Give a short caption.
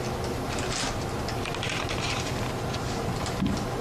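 Light scratching and tapping of cats' paws and claws on a cardboard box, in scattered clicks.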